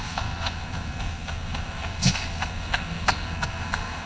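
Steady low hum from the microphone and amplifier system, with a few faint clicks and one dull thump a little over two seconds in.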